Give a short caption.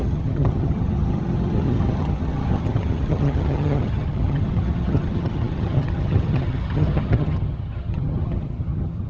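Chevrolet Camaro Z/28's 7.0-litre LS7 V8 heard from inside the cabin at speed on track, its pitch climbing and dropping again and again as it accelerates, shifts and slows. Heavy low road rumble and wind noise run underneath.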